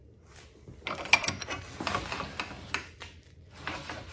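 KFI TigerTail spring-loaded retractable tow rope reel being worked, its mechanism clicking and rattling rapidly as the rope is pulled off the reel. The clicking starts about a second in, stops briefly, and picks up again near the end.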